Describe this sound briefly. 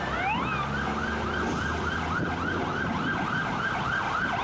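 Fire engine siren yelping.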